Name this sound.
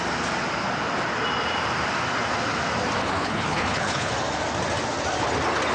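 vehicle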